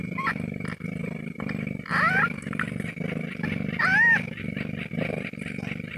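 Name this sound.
kitten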